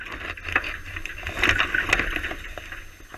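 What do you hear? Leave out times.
Irregular knocks, clicks, scrapes and crackles right on a GoPro camera's housing as an Arctic gray wolf noses and handles it by a chain-link fence.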